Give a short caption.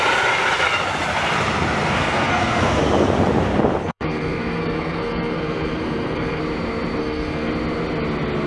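An electric double-deck regional train runs past with loud, even rolling noise.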